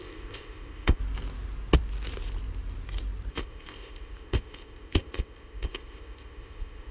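Hand spade digging into leaf-covered woodland soil: about a dozen sharp, irregular chops and scrapes of the blade with crackling dry leaves.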